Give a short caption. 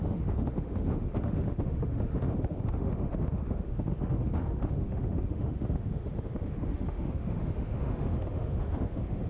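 Wind rushing and buffeting over the microphone of a moving motorcycle: a loud, steady, rumbling rush.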